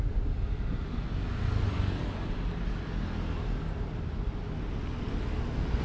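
Wind rumbling on the microphone of a camera riding on a moving bicycle, over steady street traffic noise. The noise swells briefly near the end.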